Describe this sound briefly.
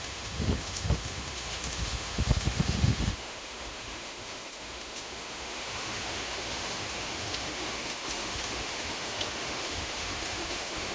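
Heavy rain pouring down, a dense steady hiss.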